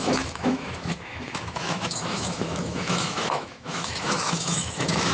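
Ferret scrabbling in a tub of dry rice: an irregular rustle of shifting rice grains with small clicks of the plastic toy balls. About three seconds in comes one sharper click with a short ring.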